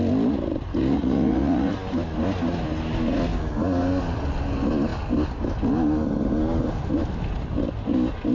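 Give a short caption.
Enduro dirt bike engine heard from on the bike, revving up and down with the throttle as it rides rough trail.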